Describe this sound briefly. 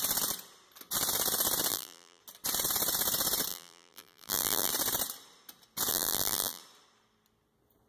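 Impact wrench driving lug nuts through a torque stick: several short blips.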